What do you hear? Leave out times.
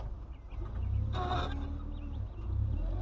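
Forklift running as it carries and lifts a pallet, with a low rumble and a hydraulic whine that slowly shifts in pitch.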